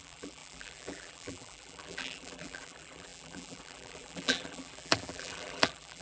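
Scuffling and soft knocks of people wrestling on a carpeted floor, with three sharper knocks in the second half.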